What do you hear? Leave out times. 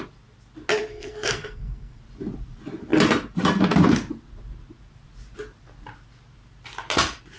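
Plastic parts of a Hitachi Stowaway vacuum cleaner being handled: the corrugated hose and plastic tools are lifted out of its hard plastic storage case and the extension wands are picked up, giving irregular clattering, knocking and rustling with short pauses between. The cleaner's motor is not running.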